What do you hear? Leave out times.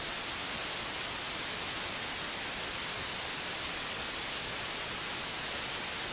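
Loud, steady white noise: an even hiss, brightest in the highs.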